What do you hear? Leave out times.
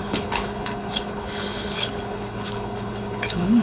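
Spoon and fork clinking and scraping on plates while eating.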